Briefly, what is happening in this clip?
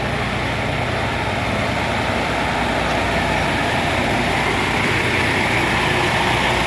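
Heavy diesel engine of a dump truck running steadily, with street noise, growing gradually louder.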